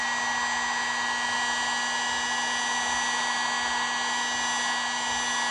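Drill Master heat gun running steadily. A fan-motor hum with a high whine over a rush of blown air as it warms a plastic part to soften it.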